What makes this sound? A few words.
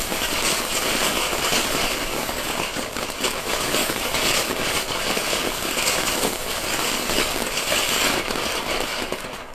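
firework fountain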